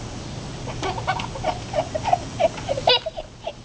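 A small child's wordless voice: a string of short, wavering, high-pitched whines and cries starting about a second in, over a steady low background hum.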